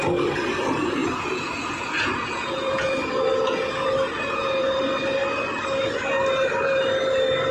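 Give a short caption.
JCB 3DX backhoe loader running as its backhoe arm is worked.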